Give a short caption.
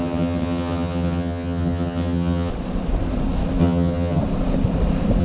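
Boat engine running with a steady hum under heavy wind buffeting on the microphone and the wash of rough water.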